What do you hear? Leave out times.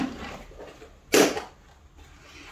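Small tools being rummaged through and handled on a tabletop in search of a lock-gutting tool: a few sharp clicks and knocks.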